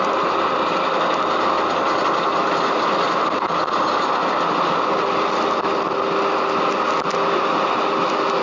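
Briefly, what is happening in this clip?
Terex Finlay J-1170 jaw crusher and Doosan DX380LC excavator running together in a steady, loud mechanical din with a few scattered clicks.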